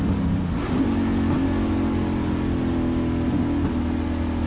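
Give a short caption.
LT1 V8 of a 1994 SCCA World Challenge Camaro race car at speed on track, heard from inside the cockpit, its revs climbing and falling through corners and straights.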